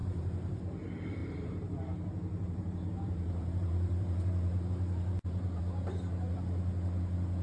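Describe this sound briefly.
A loud, steady low machine hum that stays unchanged throughout.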